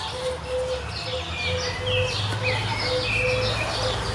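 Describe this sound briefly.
Small birds chirping over and over in short high calls.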